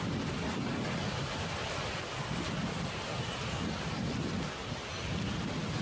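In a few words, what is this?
rain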